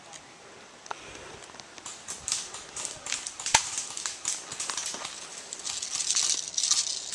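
A sharp snap at the start, fitting a shot from an airsoft pistol, then a few scattered clicks and a crackling rustle of dry forest-floor leaves and movement that grows louder from about two seconds in.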